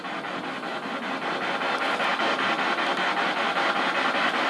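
Ghost-hunting spirit box sweeping through radio frequencies: a steady hiss of static chopped into rapid, even pulses.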